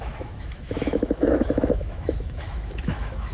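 A short voiced sound from the man in the middle, then a few sharp mouth clicks as he takes a spoonful of braised pork belly and cabbage into his mouth.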